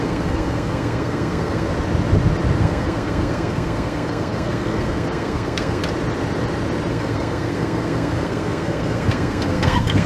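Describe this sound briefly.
Old pickup truck's engine idling steadily while it jumps a dead tractor battery.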